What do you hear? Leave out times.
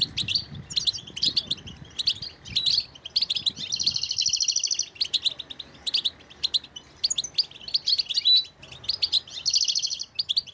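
Several European goldfinches calling together in a dense, unbroken chatter of quick high chirps and short twittering trills.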